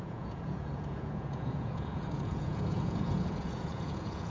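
Cabin noise of a moving car: a steady low rumble of engine and road noise that swells slightly about three seconds in.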